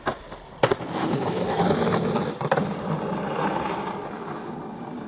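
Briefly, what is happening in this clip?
Skateboard being ridden on concrete: the steady rolling noise of the wheels, broken by many sharp pops, clacks and slaps of the board as tricks are popped and landed.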